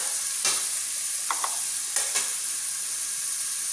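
Chopped onion, garlic and green pepper sizzling in oil in a stainless steel pot, with a metal spoon clinking and scraping against the pot as it is stirred. The stirring stops about two and a half seconds in, leaving a steady sizzle.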